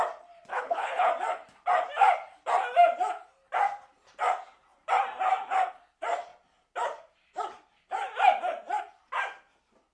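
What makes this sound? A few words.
dog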